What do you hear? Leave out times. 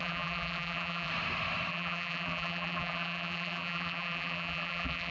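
Tractor engine running steadily while it pulls a working small square baler through the hay, with wind buffeting the microphone.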